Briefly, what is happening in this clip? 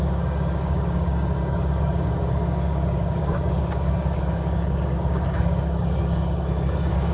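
A machine engine idling, a steady low hum throughout.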